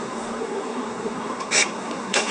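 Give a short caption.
Fingertips rubbing back and forth over the freshly milled surface of a steel block in a vise, feeling the finish.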